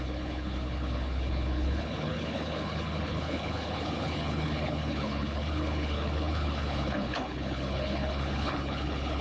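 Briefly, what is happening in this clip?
Diesel engines of a Kobelco hydraulic excavator and a dump truck running steadily.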